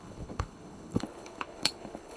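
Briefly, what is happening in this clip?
Kitchen prep sounds: utensils clicking and clinking against bowls and dishes, with scraping.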